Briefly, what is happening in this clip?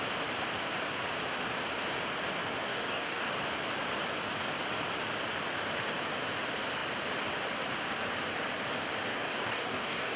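Neretva river water rushing steadily, an even, unbroken wash of sound.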